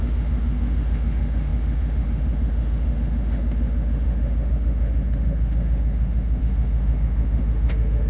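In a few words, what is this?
truck engine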